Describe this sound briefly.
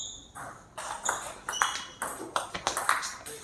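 Table tennis rallies: a celluloid-style plastic ball clicking off rubber-covered paddles and bouncing on the table in quick back-and-forth series.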